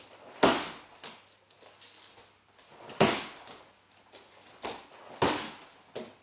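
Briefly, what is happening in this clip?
Kicks landing on a hand-held foam kick shield.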